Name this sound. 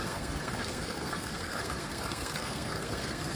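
stream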